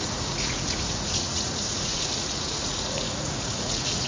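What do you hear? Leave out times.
Hands rubbing a soaked, soapy rug with quick repeated wet swishes.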